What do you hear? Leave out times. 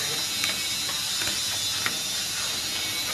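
Scissors snipping through a printed PVC ID-card sheet.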